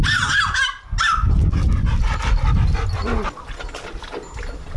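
A dog giving a few high-pitched barks in the first second or so, followed by a low rumbling noise on the microphone.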